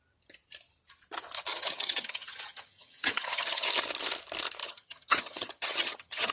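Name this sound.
foil bag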